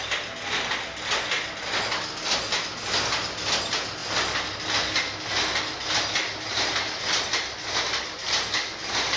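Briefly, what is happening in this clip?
Power loom running at speed, a loud, fast, even clatter of mechanical knocks repeating with every weaving stroke.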